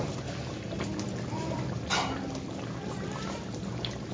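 Chicken curry gravy simmering in a kadai as a spatula stirs it, with wet liquid sounds and one sharp knock of the spatula against the pan about two seconds in.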